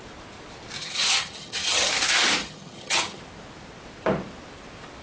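Sandpaper disc on a Rockford hand sanding block rubbed along a wooden board's edge, in a few separate strokes, the longest and loudest about two seconds in. A brief sharp sound follows near the end.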